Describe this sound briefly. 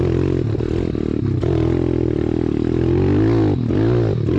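Single-cylinder four-stroke pit bike engine under way on a rough dirt trail, its pitch rising and falling with the throttle, with clattering from the bike over the bumps.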